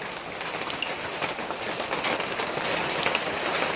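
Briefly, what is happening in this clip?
Sunflower oil heating in a hot kadai, sizzling with a dense patter of fine crackles.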